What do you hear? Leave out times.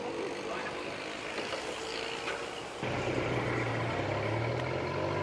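A tuk-tuk's small engine running.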